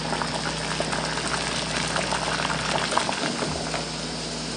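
Water at a rolling boil in a saucepan holding plastic egg cups: steady bubbling with many small rapid pops, thinning out near the end.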